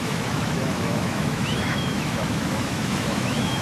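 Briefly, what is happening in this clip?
Ocean surf washing steadily onto the beach, with a few faint high calls in the distance.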